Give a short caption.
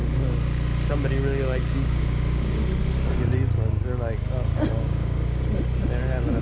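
Motorcycle engine running at low road speed.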